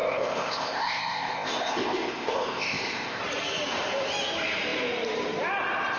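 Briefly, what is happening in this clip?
Badminton rally in a reverberant sports hall: repeated sharp racket strikes on the shuttlecock and players' footfalls on the court, over steady chatter from spectators.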